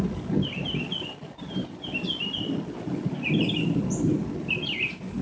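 Birds chirping in short quick notes, in clusters of two to four about every second, over a steady low rumble of background noise.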